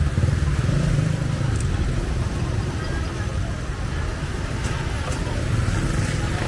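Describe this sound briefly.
Busy street ambience: motorbike engines running and passing, over a steady low rumble.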